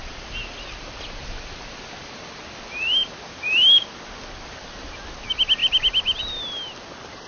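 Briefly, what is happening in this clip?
Birds calling over a steady rush of flowing river water.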